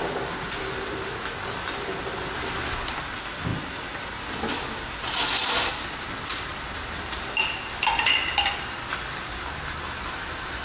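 Chicken breasts sizzling steadily on a closed combination grill-panini press. A louder clatter comes about halfway, and a few ringing clinks of a metal spoon against a glass jar of seeds follow.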